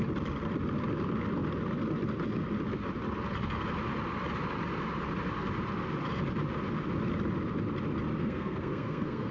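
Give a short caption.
Plastic hull of a sit-on-top kayak scraping steadily along asphalt as it is towed behind a truck on a chain, mixed with the truck's road noise.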